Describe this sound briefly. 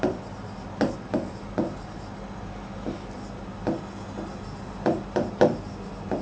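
Stylus writing on an interactive touchscreen display.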